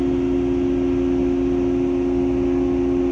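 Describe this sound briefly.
Steady drone of ship's engines and machinery.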